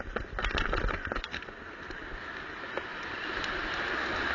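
A few sharp knocks in the first second, then a hiss that grows steadily louder, typical of drift trike wheels sliding on wet asphalt as the trikes come closer.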